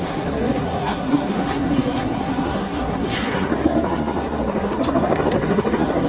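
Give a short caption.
A steady low mechanical hum, like an engine running at a constant speed, with a few faint clicks and knocks scattered through it.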